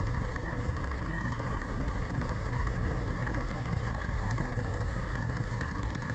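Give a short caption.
Paramotor's engine and propeller running steadily at constant throttle in flight, a loud, even drone that neither rises nor falls.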